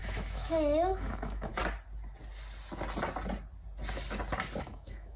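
A pause in the piano playing: a child's voice, a short sung or hummed sound about half a second in, then a few light knocks and handling sounds in a small room.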